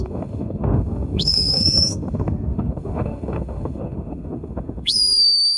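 A sheepdog handler's whistle commands: a short rising chirp, then two sharp whistles that each rise and hold high for about a second, the last near the end. A steady low rushing noise runs underneath.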